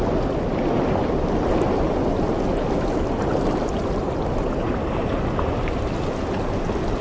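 Steady low rushing of seawater heard underwater, with a few faint ticks and no whale calls.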